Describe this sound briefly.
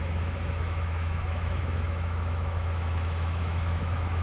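Crawler bulldozer's diesel engine running under load as it pushes soil, a steady low drone.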